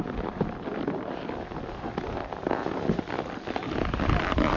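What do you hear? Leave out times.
Wind rumbling on a handheld camera's microphone, mixed with the scrape of skis sliding over groomed snow.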